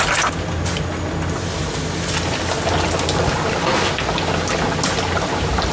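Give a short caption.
Hot oil sizzling and bubbling in a frying pan as a floured chicken breast deep-fries, with scattered clicks and clinks of kitchenware.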